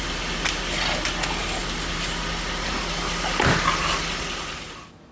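Steady low hum of a car in a garage, with a few light knocks and a car door shut with a loud thud about three seconds in. Near the end the sound cuts to quiet room tone.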